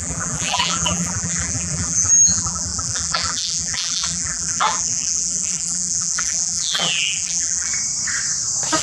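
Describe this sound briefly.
Steady high-pitched buzzing of insects, with scattered faint clicks and taps and a few short falling bird chirps.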